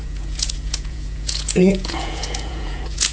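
A few short, crisp crinkling rustles as latex-gloved hands knead two-part epoxy putty and pick stuck bits of plastic film off it, over a low steady hum.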